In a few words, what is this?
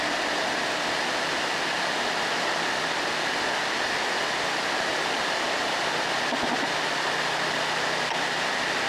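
ambient noise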